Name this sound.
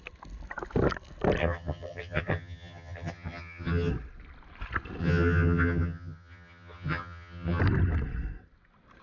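water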